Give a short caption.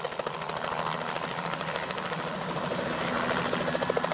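Robinson R66 turbine helicopter landing: a steady chop of the main rotor blades with the turbine running as it comes in and hovers.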